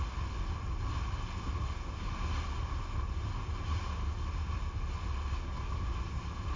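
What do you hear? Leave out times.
Jet boat under way: a steady engine drone with a constant whine, water rushing past the hull, and heavy wind buffeting on the microphone.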